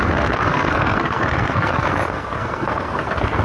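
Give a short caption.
Wind and road noise from a car being driven: a steady noisy rush that rises and falls in level.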